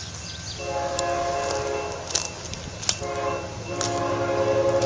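Approaching, unseen freight train's multi-chime locomotive air horn sounding a long blast, a short one, then another long blast that is still held and getting louder at the end, over a low rumble.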